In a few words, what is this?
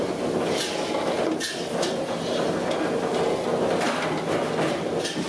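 cooking utensils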